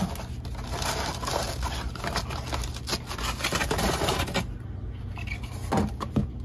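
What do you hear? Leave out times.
Takeout food packaging being handled and unpacked: a paper carrier bag and cardboard boxes rustling, a paper packet being torn open, and small knocks of plastic containers and boxes on a table.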